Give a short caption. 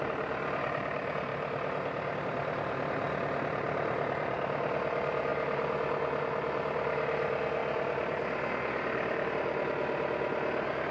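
John Deere 6200 tractor's four-cylinder diesel engine idling steadily.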